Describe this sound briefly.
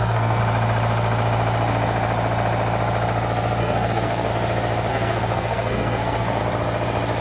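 Vintage Caterpillar engine unit, a diesel with a gasoline pony starting engine, running steadily at idle.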